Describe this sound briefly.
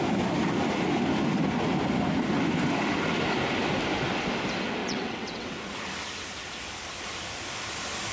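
Steam train hauled by the 1925 ČKD locomotive 354.195 running past, with wheels clattering over the rail joints.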